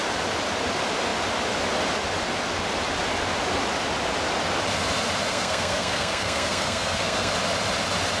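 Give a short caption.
Fast water of a rocky Highland river, the River Orchy, rushing steadily over white-water rapids and small falls.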